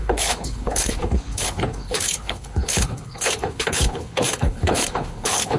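Ratchet wrench clicking in repeated short strokes, about two a second, running down the nut that holds the pitman arm on the steering gearbox shaft.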